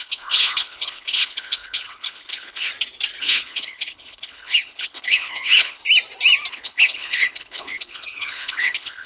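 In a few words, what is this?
cormorant chick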